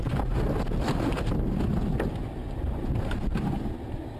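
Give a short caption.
Dashcam recording inside a car that has left the road into snow.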